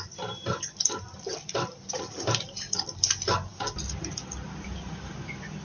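A spoon stirring and scraping thick spinach-and-lentil dal in a nonstick frying pan, in quick irregular strokes. The strokes stop about three and a half seconds in, leaving a faint steady hum.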